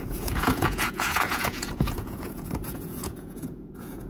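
Hands handling kitchen utensils and ingredient containers on a counter close to the microphone: a quick run of clicks, knocks and rustling that thins out near the end.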